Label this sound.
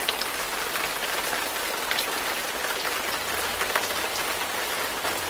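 background noise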